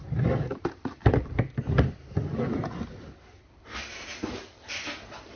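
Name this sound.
cardboard boxes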